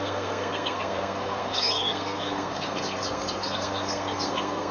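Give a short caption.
Wild songbirds chirping and singing in a steady chorus.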